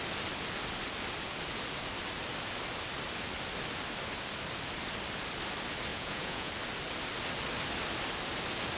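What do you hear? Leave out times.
Shrimp sizzling in a frying pan: a steady, even hiss that does not let up.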